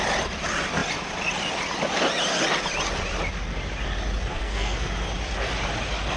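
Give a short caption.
RC buggies racing on a dirt track, heard as a steady noisy din with wind rumbling on the microphone.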